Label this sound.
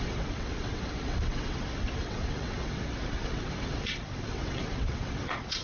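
room tone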